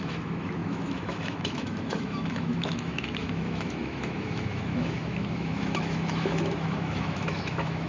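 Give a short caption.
A group of cats crunching dry kibble from a shared dish: many small, irregular crisp clicks over a steady low hum.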